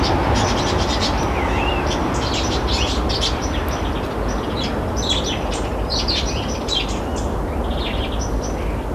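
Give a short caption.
European greenfinches chirping and twittering, many quick short calls overlapping, over a steady low background rumble.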